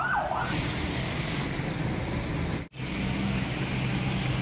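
An emergency vehicle's siren sweeping rapidly up and down, stopping about half a second in. Then traffic on a wet road: engines running with a steady hiss of tyres on the wet tarmac, broken by a brief dropout about two and a half seconds in.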